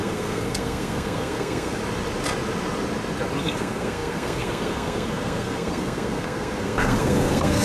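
Car driving, with a steady low rumble of engine and tyres heard from inside the cabin. It gets louder about six and a half seconds in.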